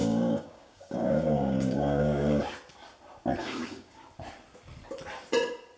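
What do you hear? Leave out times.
Newfoundland dog giving two long, low growls.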